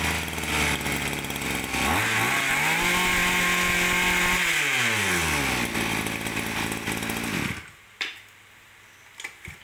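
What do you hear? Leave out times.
Komatsu G2K 23 cc two-stroke brush cutter engine starting and idling.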